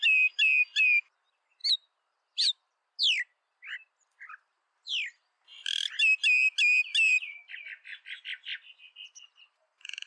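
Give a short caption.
Common myna calling: a varied string of short whistles, gliding chirps and rapid chattering trills, delivered in phrases with brief pauses between them.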